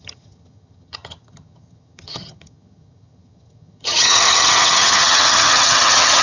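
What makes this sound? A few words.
power drill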